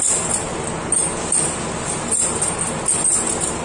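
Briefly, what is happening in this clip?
Bangles on a wrist clinking lightly in a scattered string of short jingles.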